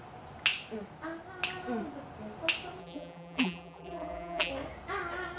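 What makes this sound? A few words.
finger snapping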